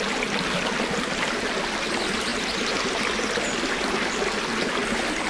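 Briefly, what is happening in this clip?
Shallow, rocky stream flowing steadily, water trickling and rippling over stones.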